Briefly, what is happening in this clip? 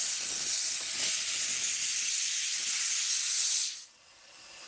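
LNER J27 steam locomotive 65894 hissing loudly with escaping steam.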